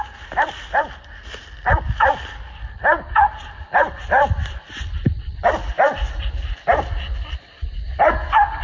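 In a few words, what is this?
dog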